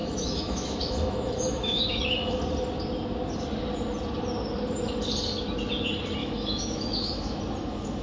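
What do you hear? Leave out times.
Many small birds chirping and singing at once, short calls overlapping throughout, over a steady low background rumble.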